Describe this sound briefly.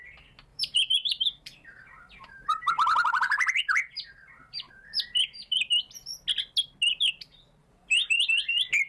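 White-rumped shama (murai batu) singing: a run of short, varied phrases of rapid repeated notes, trills and slurred whistles, with brief pauses between them.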